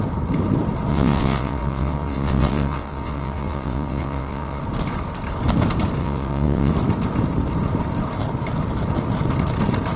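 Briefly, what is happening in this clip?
Wind buffeting and road rumble on a handlebar-mounted GoPro Hero 2 in its housing on a moving bicycle, swelling and easing with speed, with a few sharp knocks.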